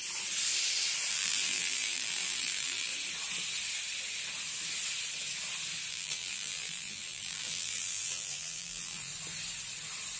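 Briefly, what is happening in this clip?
Potato pieces sizzling in hot oil in a kadai.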